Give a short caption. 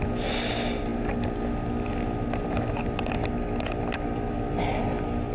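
A 2.5-ton Ruud Achiever RP14 heat pump's outdoor unit running just after a defrost cycle, its condenser fan blowing off steam from the melted frost, with a steady hum of several tones. A few sharp knocks and short hissing bursts are heard over it.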